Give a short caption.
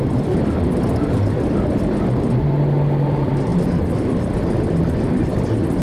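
Steady road noise of a vehicle driving on the highway: a dense low rumble of tyres and drivetrain.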